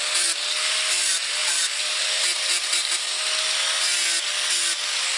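Angle grinder fitted with a sanding disc, running against the cut edges of pressure-treated lumber to bevel them: a steady motor whine over an even abrasive rasp.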